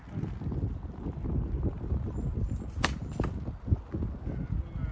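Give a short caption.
Wind buffeting the microphone in uneven gusts.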